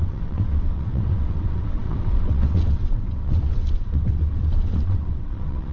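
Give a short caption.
Car driving steadily on the road, its engine and tyre rumble picked up by a dashcam mic inside the cabin, with a few light clicks here and there.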